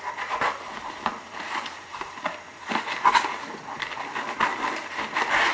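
Hands opening a shipping package and digging through its packing: irregular crackling and rustling with scattered light knocks as the cardboard and wrapping are handled.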